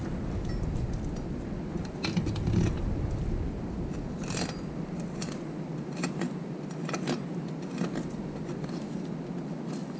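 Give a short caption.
Chef's knife cutting a fillet off a tautog on a wooden cutting board: scattered light clicks and scrapes of the blade over a steady background hum.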